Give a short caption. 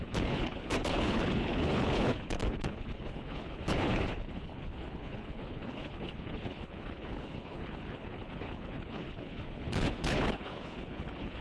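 Wind buffeting the microphone of a camera riding in a moving vehicle.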